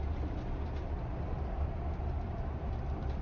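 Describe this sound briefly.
Steady road and engine noise heard inside a moving motorhome's cab.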